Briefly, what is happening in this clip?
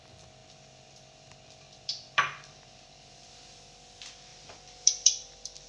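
Kitchen clatter.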